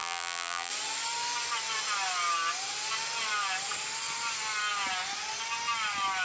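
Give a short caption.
Small angle grinder with a sanding disc sanding a jackfruit hardwood door, its motor whining steadily.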